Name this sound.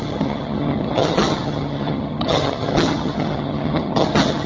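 fireworks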